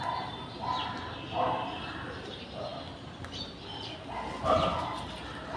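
Short harsh animal calls repeated every half second to a second, with a few sharp clicks in between.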